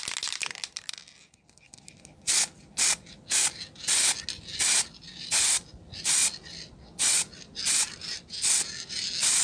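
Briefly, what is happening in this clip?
Aerosol can of Motip wheel paint rattled briefly.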